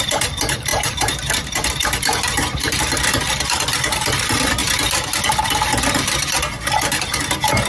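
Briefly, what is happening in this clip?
Wire whisk beating thin batter in a glass mixing bowl, its wires clicking rapidly and steadily against the glass as hot cocoa is whisked into the wet ingredients.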